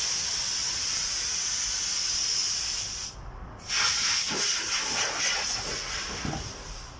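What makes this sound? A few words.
hiss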